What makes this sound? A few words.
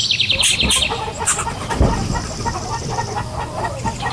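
chicken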